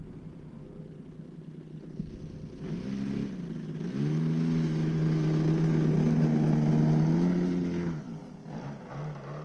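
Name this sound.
model airplane engine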